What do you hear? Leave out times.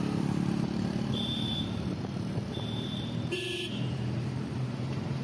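Motorcycle ride through city traffic: the engine runs steadily under road noise, while vehicle horns give several short toots along the way.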